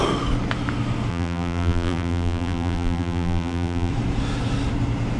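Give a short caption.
Steady low hum of idling vehicle engines, with a few brief rustles and knocks.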